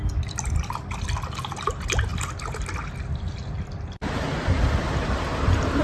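Lassi poured from a plastic jug into steel tumblers, a splashing trickle as the cups fill. About four seconds in it cuts off suddenly and a steady hiss takes over.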